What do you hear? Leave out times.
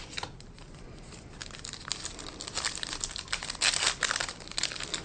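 Baseball card pack wrappers crinkling and tearing as packs are drawn from the hobby box and one is ripped open by hand, in irregular flurries of rustling.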